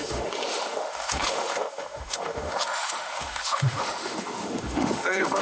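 Sea water lapping and sloshing against the hull of a small boat, with wind on the microphone and a few light knocks; a voice starts near the end.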